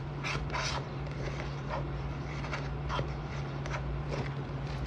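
Steady low hum in the room, with scattered short rustles and taps, the loudest about half a second and about a second in, typical of someone handling things close to the microphone.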